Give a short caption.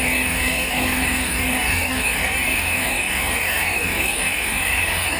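Van's RV-7 light aircraft in flight, its piston engine and propeller making a steady drone with a low rush of air over the wing-mounted microphone.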